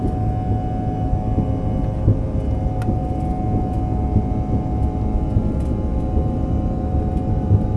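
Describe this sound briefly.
Cabin sound of a Bombardier CRJ-200's twin rear-mounted GE CF34 turbofans at takeoff power, with steady rumble and whine through the takeoff roll and climb-out.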